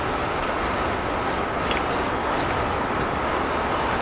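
Aerosol spray-paint can hissing in five short bursts with brief pauses between them, as letters are sprayed onto the wall.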